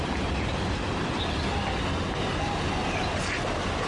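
Steady outdoor background noise with a low rumble and a few faint ticks.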